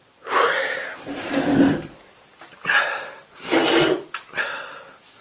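A man breathing out hard in two long, noisy exhales about two seconds apart, reacting to the burning of food seasoned with pepper spray.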